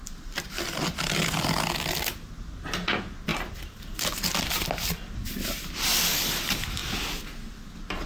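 A knife blade slitting the packing tape along the top seam of a cardboard box, with scraping and rustling of the cardboard and a few sharp clicks.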